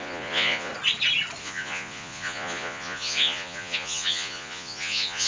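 Small aviary birds chirping and calling in many quick, high-pitched bursts, over the faint hiss of a garden hose spray nozzle watering plants.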